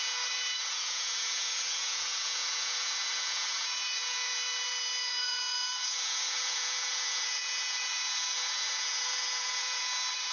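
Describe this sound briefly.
Compact trim router running with a steady high whine as it cuts along the edge of a hardwood board.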